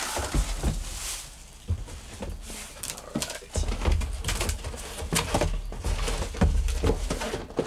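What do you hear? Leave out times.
Cardboard box flaps and a plastic bag rustling and crinkling as an RV roof fan assembly is lifted out of its box and unwrapped, with occasional dull thumps of the box and fan on a table.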